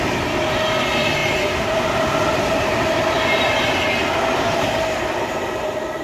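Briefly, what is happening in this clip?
Electric commuter train, an Sm4 multiple unit, passing through the stop at speed without stopping.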